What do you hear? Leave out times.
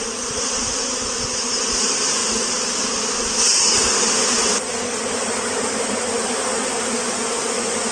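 Honeybees massed at a hive entrance, buzzing in a steady low hum.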